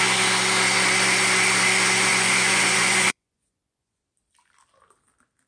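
Single-serve countertop blender running at full speed, a steady motor hum under the whir of blending carrot, spinach, garlic and water into juice. The motor cuts off suddenly just before three and a half seconds in.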